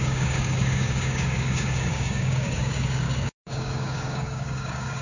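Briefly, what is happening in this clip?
A farm machine's diesel engine running steadily at one speed, a deep even drone.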